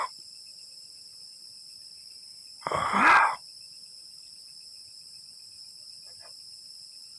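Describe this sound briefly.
Crickets and other night insects chirring steadily, broken by a few sudden unexplained noises.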